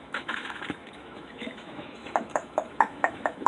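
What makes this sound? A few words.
clicks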